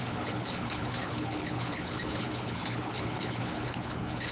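Hand tools working an alternator mounting bolt, giving short, light metallic clicks a few times a second over a steady low hum.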